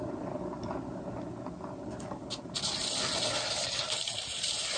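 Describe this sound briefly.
Hairdryer running steadily, blowing air across wet acrylic paint to spread the bloom.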